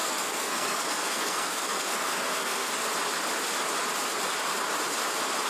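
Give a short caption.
Heavy rain mixed with small hail pelting wet asphalt: a loud, steady, dense hiss of countless impacts.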